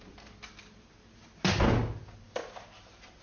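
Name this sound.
window vacuum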